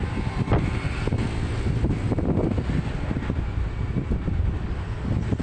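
Passenger minibus driving along a road, heard from inside the cabin: a steady low engine and road rumble with a few short knocks.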